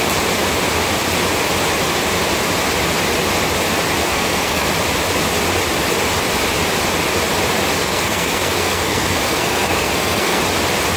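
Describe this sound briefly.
A loud, steady rushing noise that stays even and unchanging throughout, with no speech heard through it.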